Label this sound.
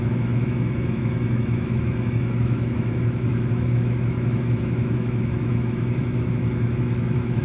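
comb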